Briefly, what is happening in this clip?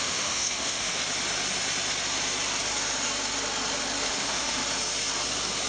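Vibratory bowl feeder running: a steady, dense rattle of many small plastic pencil clips shaking in the stainless-steel bowl and travelling along its feed tracks.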